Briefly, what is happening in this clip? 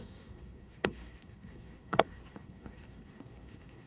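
Metal spoon knocking and scraping against a cooking pot and plate while fried rice is served out.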